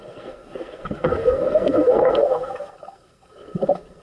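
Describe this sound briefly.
Muffled water swishing and gurgling around an underwater camera, with three louder surges.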